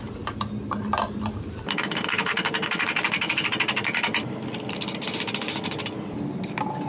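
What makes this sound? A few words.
threaded rod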